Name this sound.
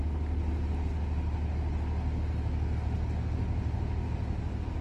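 ship engine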